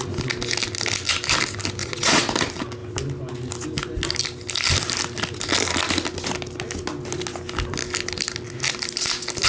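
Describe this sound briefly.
Foil trading-card packs of Upper Deck Series 1 hockey cards being torn open and their wrappers crinkled by hand, in repeated bursts with short pauses between packs.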